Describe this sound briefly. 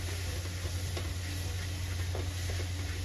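Thick masala paste of onion, tomato and ground spices sizzling in oil in a non-stick kadhai as a flat spatula stirs and scrapes through it, with many small taps of the spatula against the pan. A steady low hum runs underneath.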